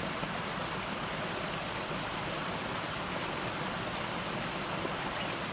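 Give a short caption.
Water from a small garden cascade splashing over rock ledges into a shallow stream: a steady, even rush.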